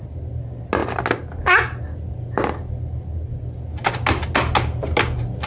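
Eclectus parrot's beak clicking and tapping: a few sharp clicks, one short squeak just under one and a half seconds in, then a quick run of clicks near the end, over a steady low room hum.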